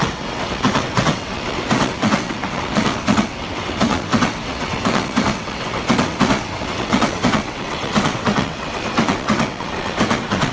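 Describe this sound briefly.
Freight train of Koki 104 container wagons running past, steel wheels clattering over the rail joints in a steady clickety-clack.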